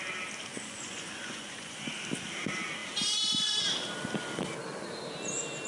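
A sheep bleats once, a single call lasting under a second, about two and a half seconds in. Two sharp clicks come a second before and after it.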